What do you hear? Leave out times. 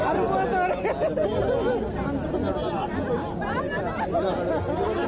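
Loud babble of a dense crowd, many voices talking and calling out over one another with no single speaker standing out.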